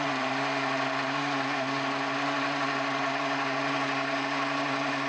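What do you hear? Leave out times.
Stihl chainsaw on a chainsaw mill ripping lengthwise through an ash log, running steadily under load.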